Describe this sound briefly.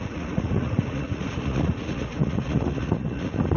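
Fishing trawler's engine running steadily under way, a dense rumble with wind buffeting the microphone.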